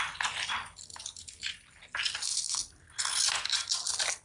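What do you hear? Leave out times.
Sulcata tortoises and a rabbit biting and chewing cucumbers and other vegetables.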